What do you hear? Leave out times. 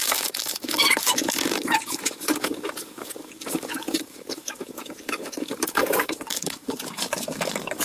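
Water running from a bathtub tap in a steady hiss while a dog's paws are washed.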